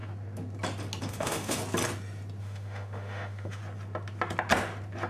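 Chef's knife cutting a rack of lamb into cutlet portions on a cutting board: scattered knocks and scrapes of the blade against the board and the meat, the loudest near the end.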